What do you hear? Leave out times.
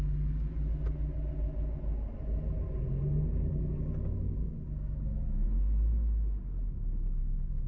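Off-road vehicle's engine running steadily at low trail speed, a low rumble heard from inside the cab, its pitch shifting slightly with the throttle.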